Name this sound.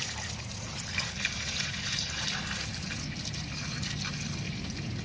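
liquid pouring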